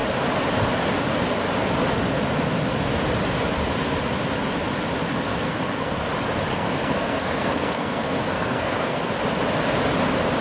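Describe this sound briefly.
Sea surf washing and breaking over rocks: a steady loud rush of water with no single wave standing out.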